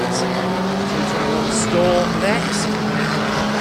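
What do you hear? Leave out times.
Engines of several old saloon stock cars running hard around an oval, their pitch rising and falling as the drivers rev and back off, with scattered sharp clicks.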